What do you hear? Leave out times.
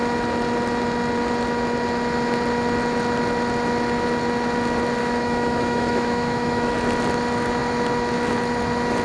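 Model aircraft's motor and propeller giving a steady whine over wind rush, picked up by the onboard camera's microphone.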